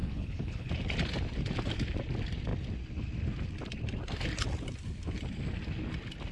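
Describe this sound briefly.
Wind buffeting the camera microphone on a mountain bike descending dirt singletrack at speed, mixed with tyres rolling over dirt and many short rattles and knocks from the bike over bumps.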